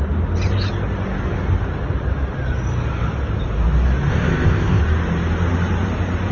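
Steady low rumble of street traffic, with a few faint meows from a tabby cat.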